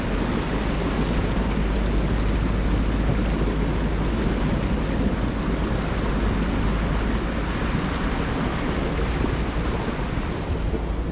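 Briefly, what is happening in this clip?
Jeep Gladiator driving a dirt trail.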